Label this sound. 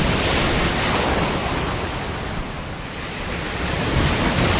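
ocean waves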